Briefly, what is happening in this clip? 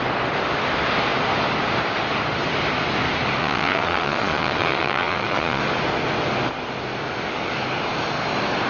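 Boeing 787-9 jet airliner's Rolls-Royce Trent 1000 turbofan engines at takeoff thrust through the takeoff roll, liftoff and initial climb: a loud, steady rushing jet noise with a low hum underneath.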